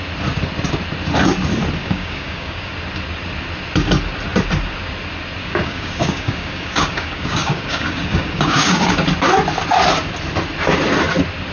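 Cardboard box being cut open and unpacked: a knife slitting the packing tape, then cardboard flaps and a plastic case rustling, scraping and knocking in irregular bursts, busiest about eight and a half to nine and a half seconds in.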